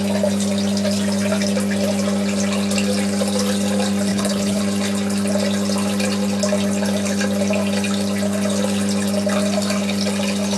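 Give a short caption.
NYOS protein skimmer running in an aquarium sump: a steady electric pump hum under water trickling and splashing.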